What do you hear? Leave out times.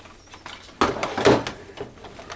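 Hard plastic parts of an oversized Starscream knockoff transforming figure clicking, clacking and rattling as they are folded and pushed into place by hand.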